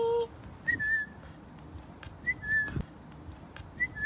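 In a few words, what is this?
whistle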